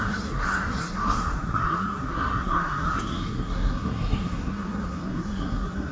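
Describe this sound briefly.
Crows cawing.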